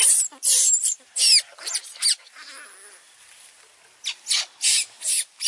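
Baby macaque giving a rapid run of short, high-pitched squeals. After a pause of nearly two seconds comes a second run of about six more.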